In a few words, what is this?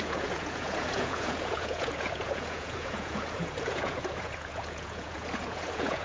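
ocean waves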